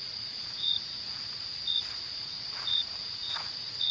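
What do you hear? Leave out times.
Crickets chirping.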